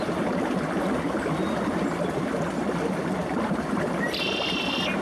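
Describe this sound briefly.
Creek water running steadily.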